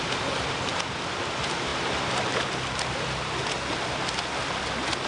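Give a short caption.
Several swimmers splashing as they sprint in adjacent pool lanes: a steady wash of churning water with scattered sharp slaps, over a low steady hum.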